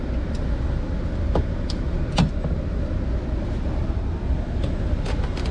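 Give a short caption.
Scattered clicks and rustles of a car headliner and its plastic trim clips being pulled loose by hand, over a steady low rumble.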